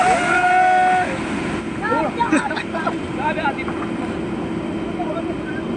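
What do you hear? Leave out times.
People shouting long, drawn-out calls as the excavator-pushed boulder goes down the slope.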